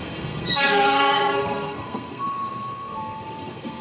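Diesel locomotive air horn sounding one blast of about a second, about a second in, as a double-headed passenger train passes. The rumble of the locomotives and coaches rolling by continues after it.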